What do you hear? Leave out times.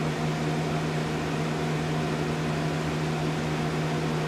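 Steady low hum with a hiss over it.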